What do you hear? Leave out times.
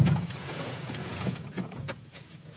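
Car door unlatched and pushed open.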